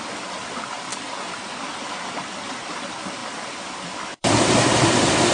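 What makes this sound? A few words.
stream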